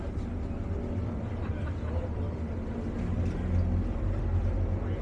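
Tour boat's engine running steadily with a low drone that swells a little about three and a half seconds in.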